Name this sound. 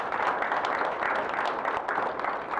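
applause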